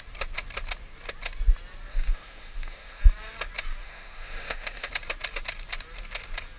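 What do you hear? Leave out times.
Foam-dart toy blaster firing: a long run of rapid sharp clicks.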